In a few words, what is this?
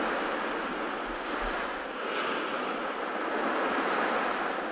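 ocean waves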